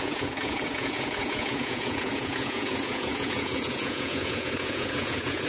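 Singer treadle sewing machine stitching under foot power, its needle and mechanism making a rapid, even clatter.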